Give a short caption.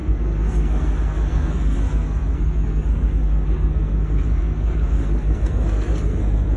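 Steady low rumble of a boat under way at sea: the engine's drone mixed with the rush of water and wind noise.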